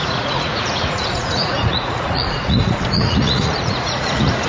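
Small songbirds chirping continually over a steady open-air hiss. About three seconds in come a few low, muffled bumps, with one more near the end.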